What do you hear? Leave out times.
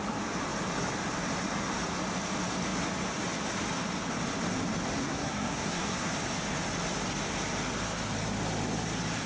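GWR Hall class 4-6-0 steam locomotive 4953 Pitchford Hall with a steady hiss of escaping steam over a low rumble.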